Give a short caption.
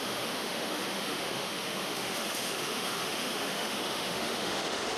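Small North Sea waves breaking and washing up a sandy beach: a steady rushing surf noise.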